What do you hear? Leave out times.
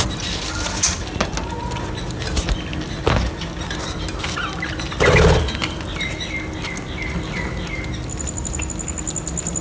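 Budgerigars in an aviary giving scattered short chirps and clicks.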